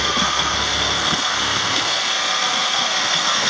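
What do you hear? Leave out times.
Caterpillar 3126 inline-six turbo diesel of a Sterling LT7500 dump truck idling steadily, with a constant high-pitched whine over it.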